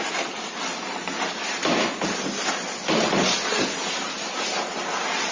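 A hand scrubbing the inside of a stainless-steel kitchen sink, a soft rubbing, with two sharp knocks a little over a second apart midway through.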